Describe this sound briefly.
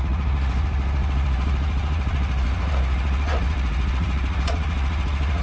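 Woodland Mills HM126 band sawmill's gas engine idling steadily, with a few light clicks as the log is handled on the bed.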